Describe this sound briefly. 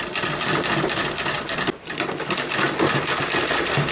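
Sewing machine stitching fabric in fast runs, a rapid even chatter of the needle.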